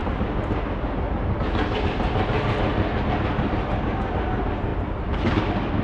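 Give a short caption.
Skyscraper New Year fireworks display going off without pause.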